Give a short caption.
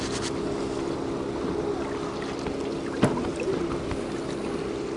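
Wind buffeting the microphone and choppy sea water washing around a boat under way, over a steady low drone from the boat's motor.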